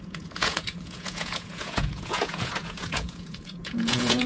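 Metallic plastic bubble mailers crinkling and rustling in several bursts as they are handled and cut open with a craft knife.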